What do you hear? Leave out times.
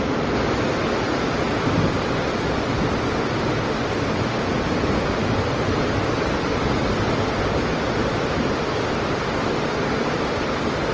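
Steady rain falling, an even hiss with no break, and a low rumble swelling briefly a couple of times.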